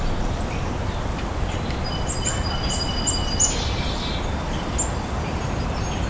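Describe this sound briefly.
Outdoor birdsong.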